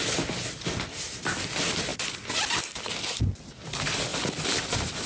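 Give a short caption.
Zippers on nylon packing cubes being zipped and unzipped in repeated short strokes, with the fabric rustling as it is handled.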